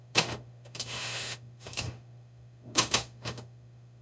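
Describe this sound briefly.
Fast typing on a Royal Heritage III manual typewriter: quick runs of sharp keystroke clacks as the typebars strike the platen, broken by a few short pauses.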